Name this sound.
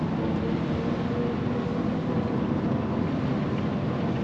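ship engine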